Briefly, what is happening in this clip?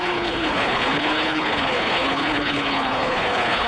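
Engine of a vehicle being driven hard around a race track, loud and continuous. Its pitch climbs under acceleration and drops sharply at each upshift.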